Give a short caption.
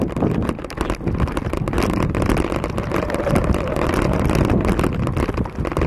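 Steady rumble and wind buffeting on the microphone while riding a bicycle along a rough dirt track, with many small jolts and knocks from the bumps.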